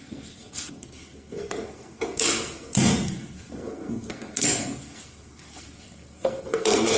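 Aluminium pressure cooker lid being fitted and closed: a few sharp metal knocks and clanks, then a scraping rattle near the end as the lid is seated and its handle locked.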